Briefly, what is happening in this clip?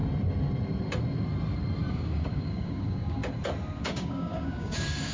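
City tram running along street track: a steady low rumble of wheels and running gear, with scattered sharp clicks.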